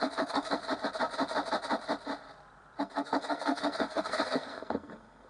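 Sliced red chilies and their seeds rattling inside a plastic basin covered with a plate, shaken hard in two runs of about two seconds each to knock the seeds loose from the chili flesh. A short knock follows near the end.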